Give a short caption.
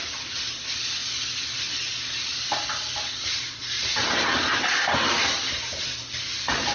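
VEX competition robot driving across the field and moving its metal lift arm.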